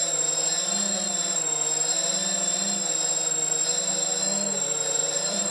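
The four brushless motors and propellers of a ZMR 250 racing quadcopter buzz in flight. Their pitch swells up and down every second or so as the throttle changes, over a constant high whine.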